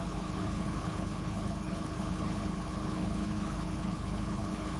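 Motorboat engine running at a steady speed while the boat is under way, a constant even drone.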